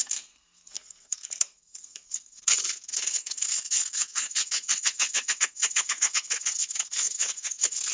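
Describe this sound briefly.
Masking tape being pulled off the roll and wrapped around a wooden tool handle.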